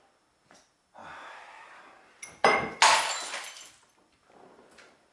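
Glass or crockery crashing: two sharp impacts about half a second apart, around the middle, with a ringing, shattering tail that dies away within about a second.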